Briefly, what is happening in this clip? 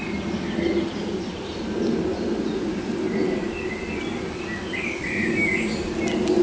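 Birds chirping and calling over a steady low outdoor rumble.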